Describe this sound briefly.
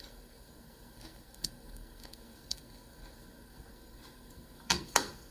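Metal serving spoon clicking lightly against a plate and bowl while soup is dished out.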